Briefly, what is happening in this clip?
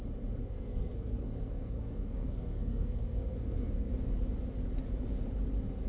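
Car driving at steady speed, heard from inside the cabin: a steady low rumble of tyres on a concrete road.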